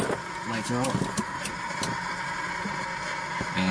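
Steady drone of a Cessna 172's engine idling, heard inside the cockpit, with brief muffled voices over it.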